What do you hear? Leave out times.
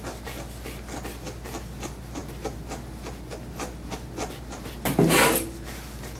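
A grooming comb rubbing through a Portuguese Water Dog's curly coat, with four short, louder rustling bursts.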